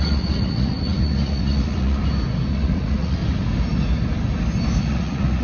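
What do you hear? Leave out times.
Freight train cars rolling past with a steady rumble of wheels on the rails.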